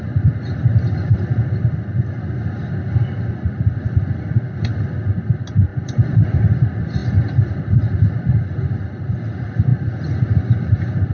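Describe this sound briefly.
Steady low rumble of a car engine idling, heard inside the cabin, with scattered rustles and knocks from a phone being handled.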